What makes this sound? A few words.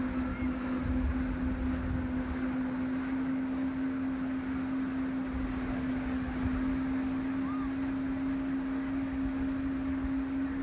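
motorboat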